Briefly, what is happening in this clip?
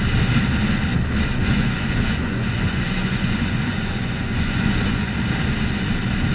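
Bajaj Pulsar 150's single-cylinder engine running steadily while cruising at about 90 km/h, heard from the rider's camera with wind and road noise.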